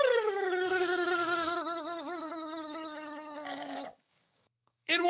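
A long, voice-like tone that rises briefly and then slides down, settling lower and wavering in pitch for about four seconds. A short warbling burst follows near the end.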